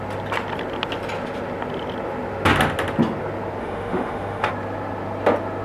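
Scattered light clicks and knocks of things being handled on a kitchen counter, with a louder clatter about two and a half seconds in, over a steady low hum.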